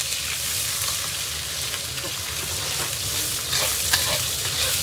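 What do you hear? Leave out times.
Pork belly and garlic scapes sizzling in a hot wok, stirred with a metal spatula that scrapes and clicks against the pan.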